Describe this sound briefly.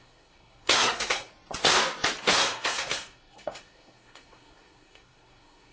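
Airgun shots and the pellets hitting an LCD monitor.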